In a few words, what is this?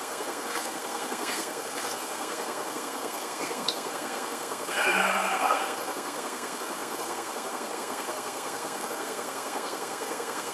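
pastel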